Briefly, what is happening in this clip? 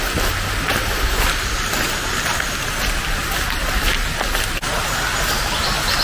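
Footsteps on a dirt woodland trail over steady outdoor background noise with a low rumble on the microphone.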